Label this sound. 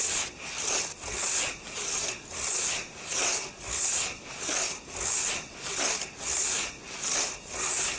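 hand saw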